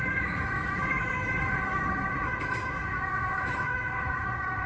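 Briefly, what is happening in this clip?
City street ambience with a low traffic rumble.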